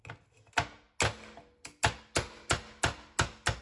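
Metal meat-tenderizer mallet striking Dungeness crab legs on a wooden cutting board, cracking the shells. A series of sharp knocks, about a dozen, coming faster in the second half at roughly three a second.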